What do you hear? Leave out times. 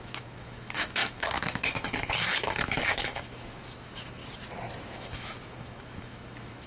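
Flat metal file scraping along the cut edge of a thin aluminum bottle ring to smooth off burrs.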